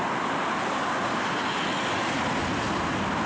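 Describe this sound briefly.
Passenger coaches rolling across a steel truss railway bridge: a loud, steady rumble and rattle of wheels on rails.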